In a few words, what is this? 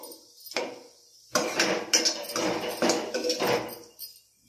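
spoon and pan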